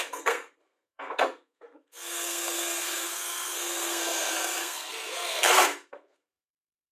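Cordless drills working plywood. First come short bursts of driving screws, then a steady run of about three seconds drilling a hole, then one more short burst of a screw being driven home.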